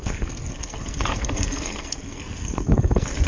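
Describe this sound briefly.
Mountain bike riding fast down a rough dirt and gravel trail: tyres rumbling over the ground, with many sharp knocks and rattles as the bike goes over rocks and bumps, and wind buffeting the body-mounted camera's microphone.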